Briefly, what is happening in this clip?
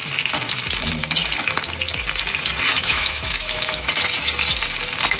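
Marinated fish pieces coated in cornflour shallow-frying in hot oil in a kadai: a steady crackling sizzle with many small pops.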